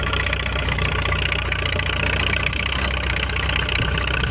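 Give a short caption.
1941 Caterpillar D2 crawler tractor's four-cylinder D3400 diesel engine running steadily under load as it pulls a two-bottom plow.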